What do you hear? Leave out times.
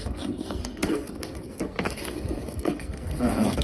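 Hands tearing open a taped cardboard shipping box: cardboard and tape rustling and ripping in uneven scrapes and clicks.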